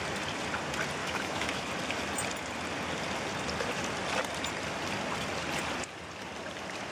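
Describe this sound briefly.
Spring water running steadily from a metal fountain spout and splashing into a stone basin.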